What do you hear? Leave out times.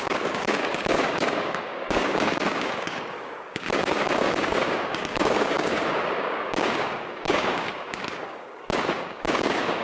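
Aerial fireworks going off in quick succession: a dense, unbroken run of bangs and crackling as shells rise and burst.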